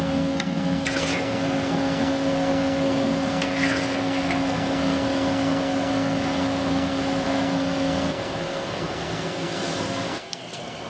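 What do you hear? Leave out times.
Steady roar of a commercial wok station, its burner and extractor running.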